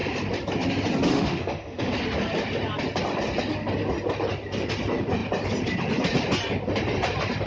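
Running noise of a local passenger train heard from on board, with a steady rumble and the wheels clattering over rail joints and points in irregular clicks.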